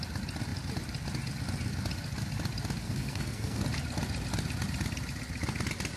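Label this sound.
motorcycle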